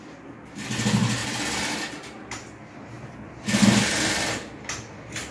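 Two bursts of scratchy rustling and scraping from stiff jute handbags being handled and moved close to the microphone, followed by a couple of light knocks.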